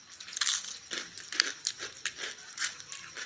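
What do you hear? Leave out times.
Crisp fried pakodas (Indian gram-flour fritters) being bitten and chewed, with many irregular crunchy crackles.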